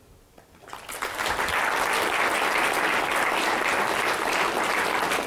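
Audience applauding: clapping builds up about half a second in, then holds steady.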